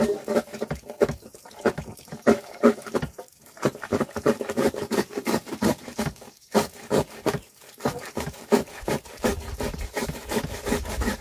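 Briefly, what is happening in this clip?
Rapid, irregular tapping and scraping from hand work on bamboo, with a faint hollow ringing under the taps. It stops briefly several times and ends shortly before the close.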